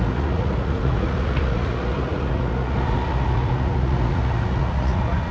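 Steady low rumble with a faint mechanical hum, heard from a Ferris wheel gondola as the wheel turns.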